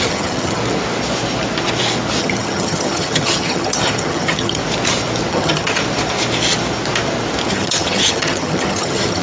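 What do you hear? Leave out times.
Knitting needles clicking faintly and irregularly as stitches are worked off them, with light yarn rustle over quiet room tone.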